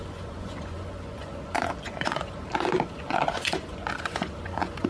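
Goats crunching and chewing treats taken from a hand: an irregular run of sharp crunches and bites, about two seconds in and lasting some three seconds.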